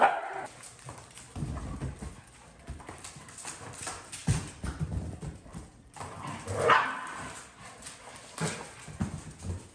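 Three dogs, a German shorthaired pointer, a corgi and a Pekingese, playing rough on a hardwood floor: claws clicking and paws scrabbling and thumping in an irregular patter. One short loud cry about six and a half seconds in.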